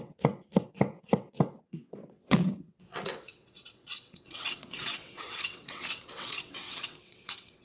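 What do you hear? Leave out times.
Chef's knife cutting carrot on a cutting board.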